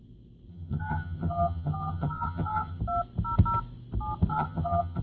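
ShoreTel IP 655 desk phone keypad sending DTMF touch tones as a phone number is keyed in. There are twelve short two-tone beeps, one per key press, each with a light click of the key. They start about half a second in and come at roughly three a second.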